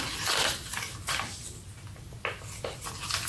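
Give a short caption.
Paper and card rustling and crinkling as the cards and book-paper pages of a handmade junk journal are handled.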